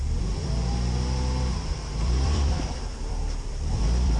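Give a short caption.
UAZ Patriot engine revving in about three surges, each rising and falling, as the SUV strains to drive out of a deep mud rut.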